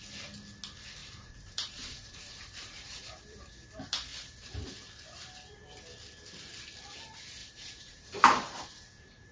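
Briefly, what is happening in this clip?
Scattered short noises of a shared meal of boiled octopus: chopsticks and a spoon knocking and scraping on a stainless-steel tray and bowl, and a plastic food glove rustling.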